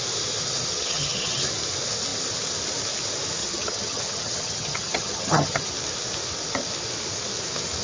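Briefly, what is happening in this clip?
Pork galbi sizzling on a hot cast-iron grill plate over charcoal.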